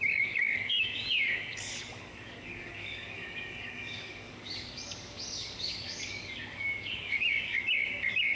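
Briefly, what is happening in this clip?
Wild birds calling, many short chirping notes that rise and fall, clustered in a couple of bursts.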